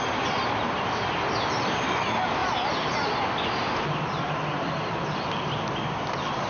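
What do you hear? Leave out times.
Small birds chirping and twittering with many short quick calls, over faint steady outdoor background noise.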